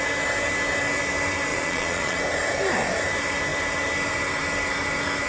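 Handheld electric dryer blowing steadily with a constant whine, drying freshly sprayed ink on a watercolor paper panel. It cuts off at the very end.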